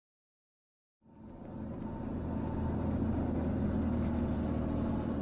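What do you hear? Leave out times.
John Deere tractor engine running steadily, heard from inside the cab.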